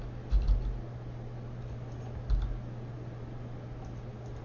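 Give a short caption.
Computer keyboard keys and mouse buttons clicking in scattered small clusters, including the R key pressed several times in a row, over a steady low hum.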